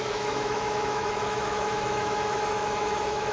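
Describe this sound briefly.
Willis 500VS vertical milling machine running under power.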